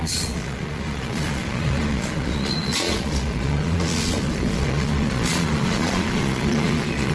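Cardboard box being slit open and its flaps pulled back, with a few sharp cardboard snaps and knocks, the loudest about three seconds in, and rustling of packaging over a steady low hum.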